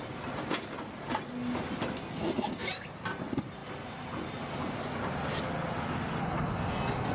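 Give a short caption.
Kawasaki wheel loader's diesel engine running as the machine drives across dirt.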